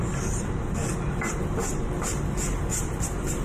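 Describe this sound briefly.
Gloved hand scraping chopped parsley off a wooden cutting board onto a plate.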